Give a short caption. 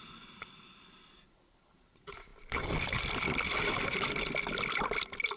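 Scuba diver breathing underwater through an open-circuit regulator, heard from a camera built into the dive mask.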